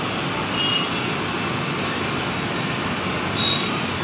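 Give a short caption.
Steady outdoor background noise.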